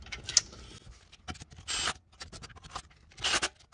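A hand tool tightening the bolts of a CV axle's center support bearing plate: scattered metal clicks, with two short scraping rasps about two seconds in and again about a second later.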